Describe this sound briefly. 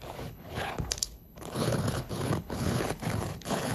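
Serrated bread knife sawing through a baked brioche loaf with a pearl-sugar crust.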